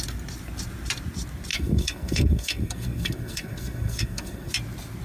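Irregular small metallic clicks and taps as a motorcycle carburetor and its mounting hardware are handled and fitted onto the engine's intake, with a couple of heavier knocks about one and a half seconds in over a steady low rumble.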